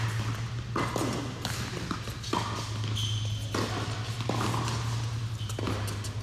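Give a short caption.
Tennis rally on an indoor hard court.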